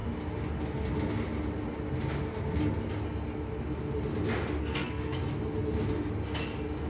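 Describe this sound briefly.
Industrial xanthan gum mixer running: a steady motor and drive hum as its stainless steel arms churn a thick paste, with a few brief clicks and scrapes.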